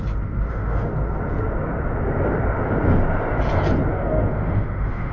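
Kintetsu Shimakaze (50000 series) electric train running at speed, heard from inside the car: a steady low rumble of wheels on rail and running gear that swells a little about halfway through, with a few light clicks.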